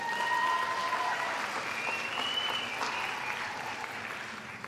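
Audience applauding for a graduate, with a few long, held high cheers over the clapping in the first few seconds. The applause dies down near the end.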